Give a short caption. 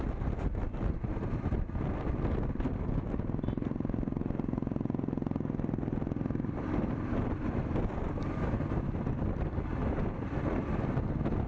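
Motorcycle engine running at riding speed, with heavy wind rumble on the camera's microphone; the engine note climbs gradually a couple of times as the bike gathers speed.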